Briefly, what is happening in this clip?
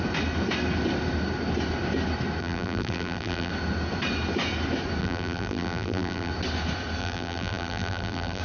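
Passenger coaches of an express train rolling past.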